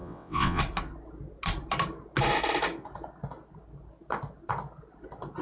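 Computer keyboard and mouse clicks: a few scattered, irregular taps, with one longer noisy stretch about two seconds in.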